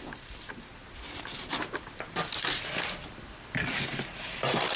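Clear plastic bag of plastic toy tools crinkling as it is handled, in short irregular rustles that come thicker near the end.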